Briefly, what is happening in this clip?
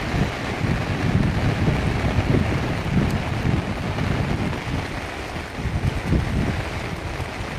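Heavy monsoon rain falling steadily on fields and foliage, a continuous hiss, with irregular gusts of wind buffeting the microphone.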